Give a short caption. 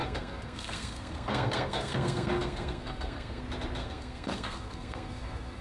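Clanks and knocks of a stainless steel charcoal grill body being tipped and handled to dump out leftover ash.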